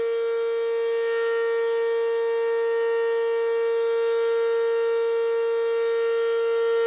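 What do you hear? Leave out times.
ACA Banshee 115 outdoor warning siren sounding its steady full-alert test signal: one held pitch that does not rise or fall, with slow, slight swells in loudness.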